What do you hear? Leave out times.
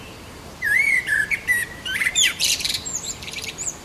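Male common blackbird singing.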